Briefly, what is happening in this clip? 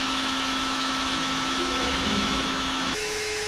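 Steady electrical hum over a soft hiss.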